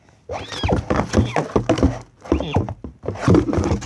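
A child making horse noises with her own voice for a toy horse that bolts: a run of whinnying, huffing vocal sounds that starts about half a second in, mixed with sharp knocks and rustles as the toy and cardboard stable are handled.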